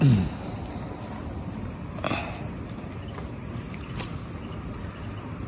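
Steady high-pitched chorus of crickets, with one short falling sound just after the start and a faint click about two seconds in.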